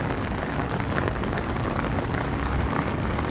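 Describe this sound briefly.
Steady rain falling on wet paving and the canal.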